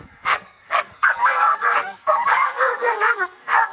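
Young German Shepherd barking, a few single sharp barks at first, then from about a second in a rapid run of barks, roughly three a second. This is the aroused barking of a dog worked up by the helper in protection training.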